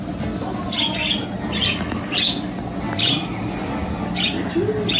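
Pet parakeets (budgerigars) chirping in the room: about seven short, high chirps spaced out over a few seconds, over a steady low hum.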